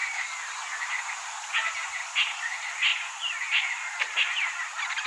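Frogs calling in a chorus of short, high chirps and clicks, several a second, with a few falling notes, over a steady high hiss.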